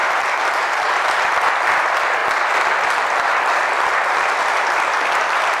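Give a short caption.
Audience applauding steadily and loudly, a dense crowd clapping.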